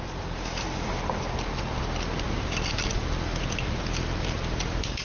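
Light metallic clicks and handling noise as a thin steel piston ring is fitted into the jaws of piston ring expander pliers, with two sharper clicks near the end.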